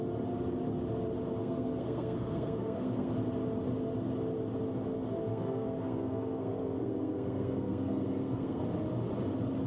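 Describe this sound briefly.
BMW 130i's 3.0-litre straight-six engine running steadily at Autobahn speed, heard from inside the cabin together with tyre and wind noise.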